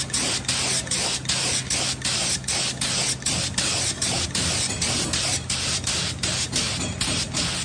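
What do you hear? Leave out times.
Gravity-feed paint spray gun hissing as it sprays paint.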